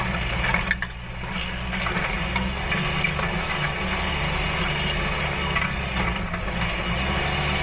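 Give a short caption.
Polaris RZR 4 side-by-side running along a dirt trail, heard from inside the open cab: a steady engine drone with shifting revs under a constant rattle and crunch of the chassis and tyres over rough ground.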